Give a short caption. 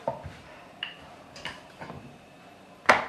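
Irregular knocks and clatter of a wooden rolling pin on a wooden board as poori dough is flattened and rolled out, with two knocks louder than the rest.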